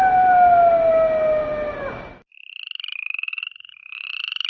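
A long animal call slides slowly down in pitch and cuts off about two and a half seconds in. High, rapidly pulsing trilled croaks of frogs follow.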